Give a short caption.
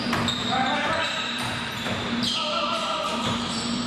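Indoor pickup basketball: a basketball bouncing on the court floor again and again, with players' voices echoing in a large gym hall and a steady low hum underneath.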